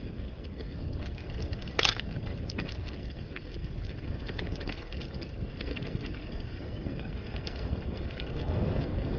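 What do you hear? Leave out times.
Mountain bike rolling down a rocky trail of loose stones. The tyres crunch over gravel.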